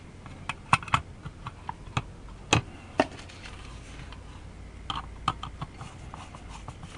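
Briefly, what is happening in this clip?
Handling noise from an AMT D2 guitar pedal's metal enclosure being closed up and turned over by hand.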